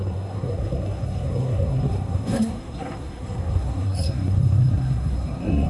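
Boat motor running at low speed, then picking up speed and rising in pitch near the end. A single knock about two seconds in.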